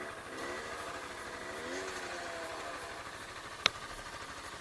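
Vehicle engine running, its pitch rising and falling several times as the throttle varies, then holding steadier, with a sharp click about four seconds in.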